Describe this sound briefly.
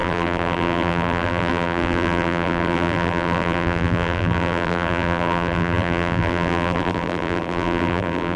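Jet engines of a rear-engined DC-9-family airliner at takeoff power, a steady rushing noise with a steady whine, and wind buffeting the microphone.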